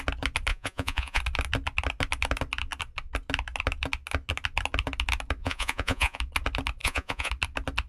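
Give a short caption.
Fast, continuous typing on a modded Redragon Shaco Pro mechanical keyboard with Epo Budgerigar switches, LDPE and PE foam inside, and YMDK Godspeed PBT keycaps.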